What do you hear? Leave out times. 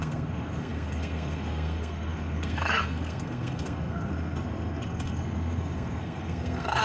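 Blue-and-gold macaws giving harsh squawks.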